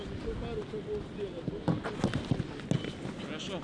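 A football being struck four times in quick succession from about halfway through, two of the thumps sharp and loud, over faint background voices.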